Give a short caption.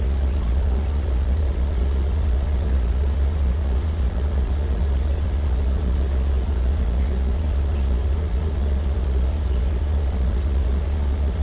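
Steady low electrical hum of running aquarium equipment, with a constant hiss over it and no change throughout.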